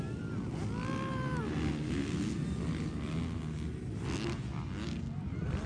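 A pack of motocross dirt bikes racing together, their engines running and revving, with spectators shouting over them.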